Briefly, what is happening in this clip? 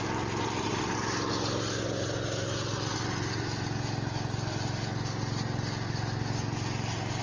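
Compact farm tractor's engine running steadily under load as it pulls a rotary tiller and corn planter through dry soil.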